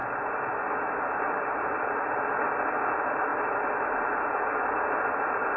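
Shortwave band noise: a steady hiss from a web SDR receiver in upper-sideband mode on the 20-metre band, with no signal readable.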